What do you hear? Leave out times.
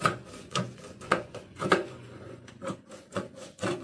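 Fabric scissors cutting layered lace along a paper pattern on a tabletop.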